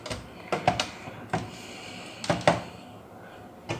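Plastic 20 V cordless-tool battery packs being handled and set down on a table: a string of short, sharp clicks and knocks.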